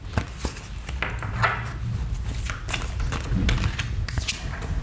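A deck of tarot cards being handled and shuffled by hand: irregular clicks and taps with a few short swishes of cards sliding against each other.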